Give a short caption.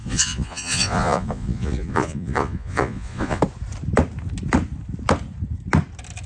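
Hammer driving steel tent stakes into the ground.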